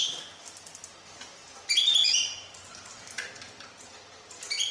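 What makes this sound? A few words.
songbird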